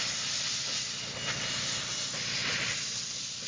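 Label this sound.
steam locomotive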